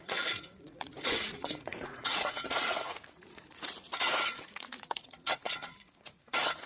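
Shovel blade chopping into ice and river gravel: repeated crunching, clinking strikes of breaking ice and stones, about one a second.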